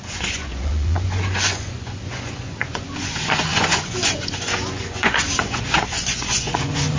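Pages of a hardcover picture book being turned by hand: a series of paper rustles and short crisp flicks, with a couple of sharper snaps about five seconds in, over a low rumble.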